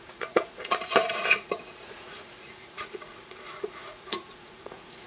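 Light metallic clicks and knocks of an engine's front crankcase cover being slid onto its dowels and shift shaft. The clatter is busiest in the first two seconds, then thins to a few single ticks.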